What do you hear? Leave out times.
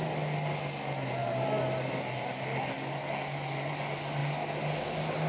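Turbocharged diesel engine of a Ford pulling tractor straining under the load of the pulling sled.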